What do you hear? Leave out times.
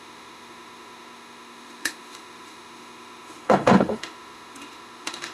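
Steady electrical mains hum, with a few sharp clicks and knocks of pliers and wire being handled on a workbench.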